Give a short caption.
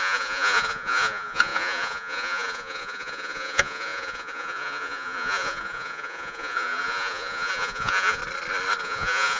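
KTM 250 two-stroke dirt bike engine running on a trail climb, its pitch rising and falling as the throttle is worked, with scattered clicks and knocks.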